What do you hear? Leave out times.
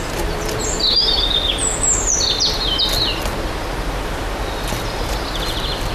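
Wild songbird singing.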